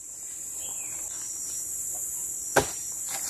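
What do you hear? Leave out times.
Forest insects keep up a steady high whine throughout.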